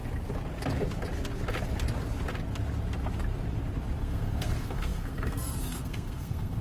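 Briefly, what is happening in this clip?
Inside a Troller 4x4 driving slowly over a rough, eroded dirt track: a steady low rumble of engine and road.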